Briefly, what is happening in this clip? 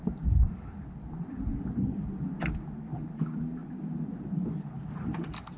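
Water lapping against the hull of a small boat drifting on calm sea, a steady low rumble.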